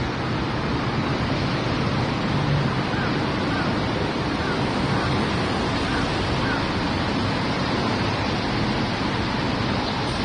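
Steady outdoor rushing noise with no distinct event, with a few faint, short high chirps around the middle.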